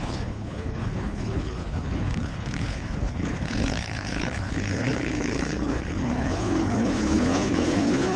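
Motocross dirt-bike engine under hard riding, its revs repeatedly rising and falling as the rider accelerates, shifts and rolls off for the bends, with wind rushing over a helmet-mounted microphone.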